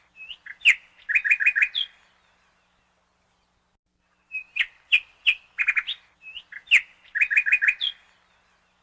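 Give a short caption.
Birdsong of quick chirps and short trills.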